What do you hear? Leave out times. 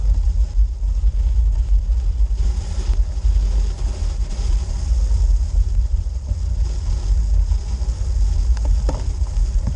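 Steady low rumble of a road bike rolling slowly uphill on a snow-dusted forest track: tyre and frame vibration picked up through the bike-mounted action camera, with a few faint clicks from the rough surface.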